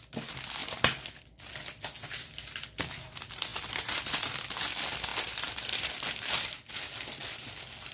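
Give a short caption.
Clear plastic packaging crinkling and rustling as it is handled, with many small sharp clicks and taps throughout.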